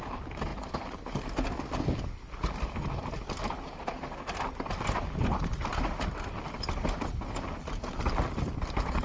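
Downhill mountain bike running over rough trail: steady tyre and rumble noise with a constant clatter of small knocks and rattles from the bike.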